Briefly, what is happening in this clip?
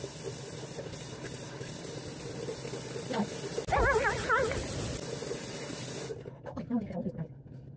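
Bathroom sink tap running steadily while a face is washed at the basin.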